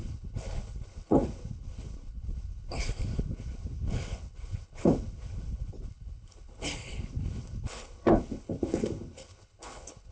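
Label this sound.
breathing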